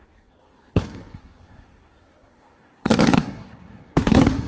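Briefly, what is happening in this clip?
Aerial firework shells bursting: a dozen or so sharp, loud bangs at irregular intervals, each trailing off in an echo, in two clusters.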